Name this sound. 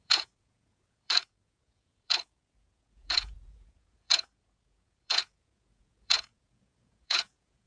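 clock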